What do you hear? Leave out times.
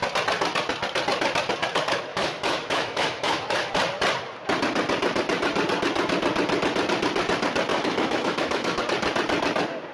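Fireworks display going off in a dense barrage of rapid bangs and crackling.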